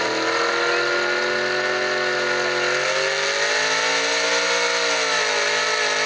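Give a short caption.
A pull truck's engine at full throttle as the pickup launches and drags a weight-transfer sled down the track.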